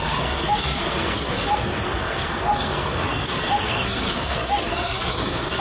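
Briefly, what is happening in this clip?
Outdoor animal ambience: many short, high chirps and squeaks scattered throughout over a faint steady low hum.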